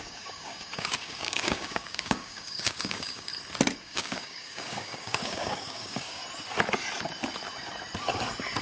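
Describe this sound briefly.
Cardboard box and plastic packaging being handled and opened by hand: rustling and scraping, with frequent small knocks and clicks.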